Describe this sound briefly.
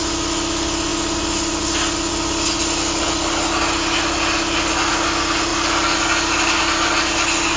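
Pressure-pot sandblaster blasting abrasive onto the sheet steel of a 1936 Ford truck hood: a loud, steady hiss of air and sand, with a steady hum underneath.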